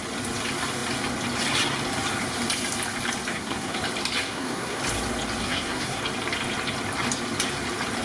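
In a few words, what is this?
deep frying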